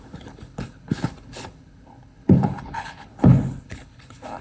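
Watch packaging being handled: a cardboard box and paper instruction booklets, with a few light scrapes and rustles, then two sharper knocks about two and a half and three and a half seconds in.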